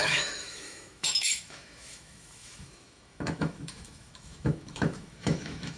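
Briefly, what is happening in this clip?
Metal clinks and light taps of a screwdriver working at a deadbolt's thumb-turn cover plate and mounting hardware.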